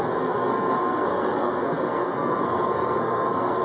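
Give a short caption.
A steady mechanical drone with a high whine that drifts slightly in pitch.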